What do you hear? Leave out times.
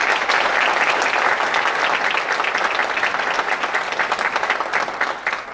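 Audience applauding.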